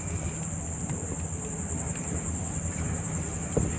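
Cotton cloth being unfolded and handled, soft rustling with a small knock near the end, under a steady high-pitched whine.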